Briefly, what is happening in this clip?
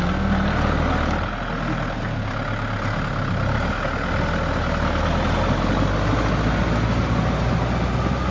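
Kubota M6040 tractor's diesel engine running steadily under load, driving a rear rotary tiller through wet paddy mud.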